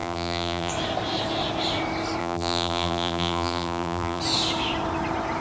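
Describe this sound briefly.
Small birds chirping and twittering over a faint steady hum.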